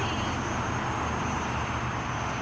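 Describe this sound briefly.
Steady low hum of city traffic, with people talking quietly over it.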